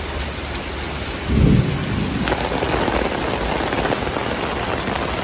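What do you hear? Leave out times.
Heavy rain pouring steadily onto a nylon tent rainfly and lawn.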